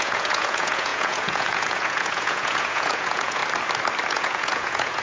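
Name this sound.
applause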